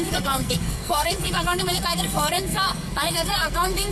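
A young woman speaking rapidly and emphatically, over a steady low background hum.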